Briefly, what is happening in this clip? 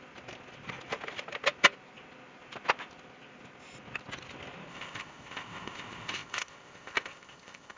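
Scattered metallic clicks and clinks of a motorcycle's steel muffler and clamp being handled and fitted.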